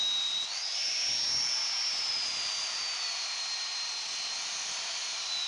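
FEIN GHB 15-50 handheld belt grinder grinding a steel plate: a high motor whine over the hiss of the abrasive belt on the metal. The whine jumps up in pitch about a second in, then sinks slowly back down over the next few seconds.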